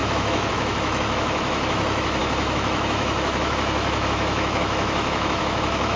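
Parked emergency vehicles, a fire engine and an ambulance, with their engines idling: a steady, unbroken engine drone.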